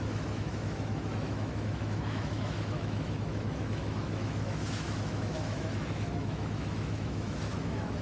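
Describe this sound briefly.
A boat's engine running with a steady low drone, over the rush of water along the hull and wind on the microphone, with a few brief louder swishes of water.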